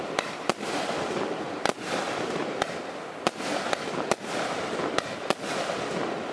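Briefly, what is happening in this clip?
A 25-shot, 0.8-inch fireworks cake battery (TKB531 "Мульт 15") firing.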